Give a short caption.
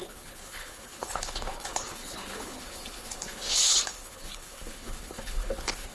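Computer mouse clicking: a few scattered, fairly quiet clicks.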